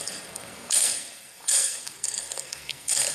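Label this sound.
censer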